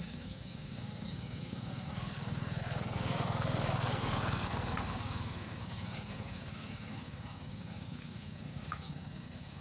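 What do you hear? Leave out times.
Steady high-pitched drone of insects over a rural field.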